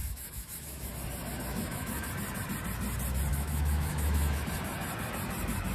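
A low motor-vehicle engine rumble that swells to its loudest about three and a half to four and a half seconds in and then eases a little, with a hiss growing alongside it.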